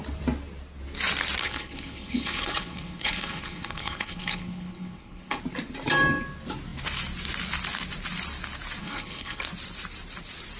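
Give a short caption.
Thin clear plastic sheets crinkling and rustling as they are handled and pressed flat under a clothes iron to fuse the layers.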